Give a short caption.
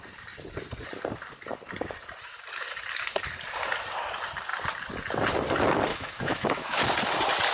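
Skis sliding and scraping over packed snow, with wind rumbling on the microphone.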